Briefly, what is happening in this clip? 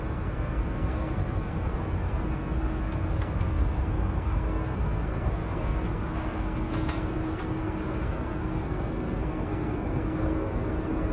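Boeing 767 freighter's twin jet engines running at taxi power: a steady hum with a constant tone over a broad rush of engine noise.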